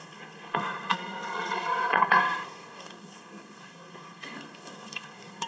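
Dishes clattering on a kitchen counter as they are handled, with a brief ringing scrape that ends in two sharp knocks about two seconds in, as something is set down.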